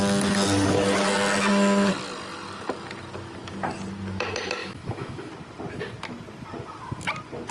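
Benchtop hollow-chisel mortiser running with a steady hum as the chisel plunges into the wood. The motor sound cuts off abruptly about two seconds in. Then come quieter handling sounds of the timber workpiece, with a few sharp knocks about halfway through.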